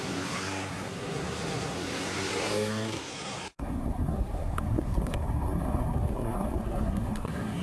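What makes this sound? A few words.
scooter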